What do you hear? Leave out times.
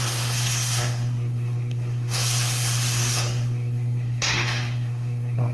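Cordless drill running against a plywood panel in three bursts.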